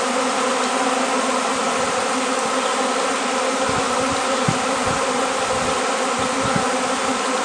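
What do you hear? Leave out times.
A swarm of honey bees in flight, many wings making one steady, droning hum that swells slightly over time. A few faint knocks come through now and then.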